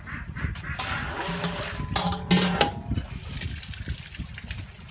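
Water running from an outdoor tap into a steel basin, with a louder splashing burst about two seconds in. A few short animal calls sound over it near the middle.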